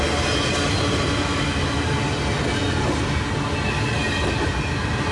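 Double-stack container freight train rolling past close by: a steady rumble of steel wheels on the rails, with a faint high wheel squeal in the first few seconds.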